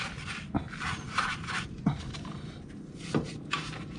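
Brush scrubbing a scooter's CVT cover with soap and water, in repeated short rough strokes, with a few sharp clicks along the way.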